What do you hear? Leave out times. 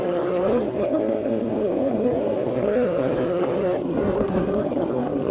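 BMW R1100S's 1085 cc boxer twin engine pulling hard at speed, heard from on board with steady wind rush.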